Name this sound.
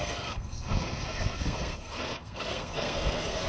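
RC crawler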